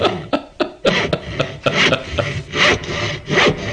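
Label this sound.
rasping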